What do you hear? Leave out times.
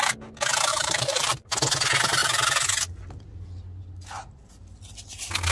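Hardened foam being cut and scraped flat.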